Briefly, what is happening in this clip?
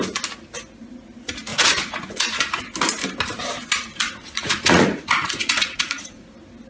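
Pomeranian turning and scrabbling inside a plastic basket: irregular clicks and scrapes of claws on the plastic, with the basket knocking on the floor.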